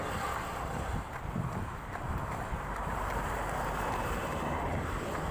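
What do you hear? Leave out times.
Road traffic going by.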